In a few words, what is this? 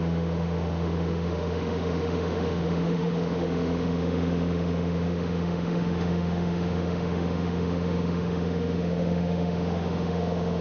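aircraft engine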